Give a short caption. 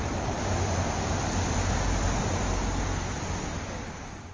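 Steady outdoor noise of wind buffeting the microphone over the hum of traffic on the bridge's roadway, with a deep rumble underneath.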